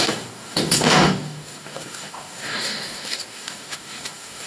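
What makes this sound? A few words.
lathe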